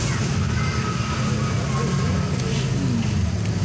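A steady low motor rumble, with a few faint falling tones over it.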